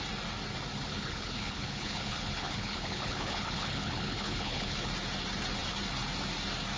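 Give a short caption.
Self-loading concrete mixer's diesel engine running steadily.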